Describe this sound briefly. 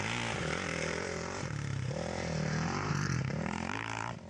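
Motocross dirt-bike engines revving hard and changing gear as they ride the track, their pitch rising and falling over and over.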